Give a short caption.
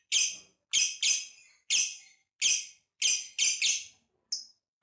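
Lovebird calling.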